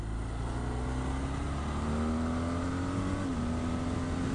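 BMW R12 nineT's 1,170 cc boxer twin pulling under acceleration, its pitch rising slowly, with a brief dip about three and a half seconds in. It runs smoothly as it pulls.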